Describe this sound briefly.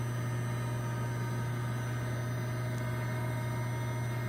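Mori Seiki Duracenter 5 CNC vertical machining center running under power.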